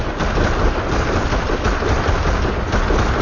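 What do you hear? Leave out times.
Assault rifle firing long bursts of automatic fire into the air, with a few short breaks.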